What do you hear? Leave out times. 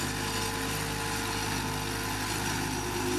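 Engines of heavy road-paving machinery running, a steady hum that shifts in pitch several times as the machines work.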